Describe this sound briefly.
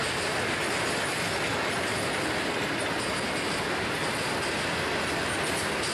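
Freight cars of a Norfolk Southern mixed freight train (tank cars, covered hoppers, gondolas) rolling past close by.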